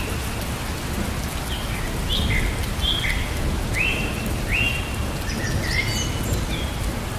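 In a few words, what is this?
rain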